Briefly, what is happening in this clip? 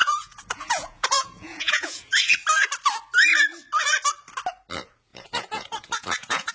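Several babies laughing hard, one after another, in quick repeated peals of laughter.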